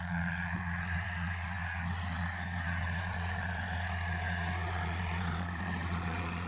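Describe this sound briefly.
Sonalika DI-50 RX diesel tractor engine running steadily under load as it pulls a rotary tiller through the soil.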